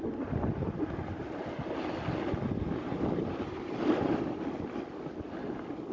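Wind buffeting a helmet-mounted camera microphone during a snowboard run, mixed with the hiss of the board sliding over snow. The noise swells a few times through the run.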